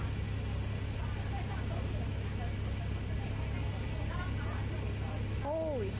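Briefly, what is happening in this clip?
City street traffic: buses and cars running past with a steady low rumble.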